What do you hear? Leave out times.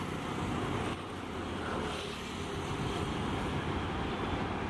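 Busy road traffic: a steady din of cars, buses and other motor vehicles.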